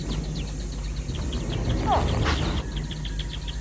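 Insects chirping in a steady rhythm of short, high pulses, about five a second, over a low hum. About two seconds in, a single short call falls in pitch.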